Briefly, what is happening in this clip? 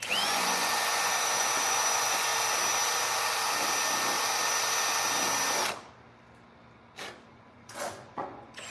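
Handheld power drill boring into a motorcycle's plastic front fairing at the mirror mount.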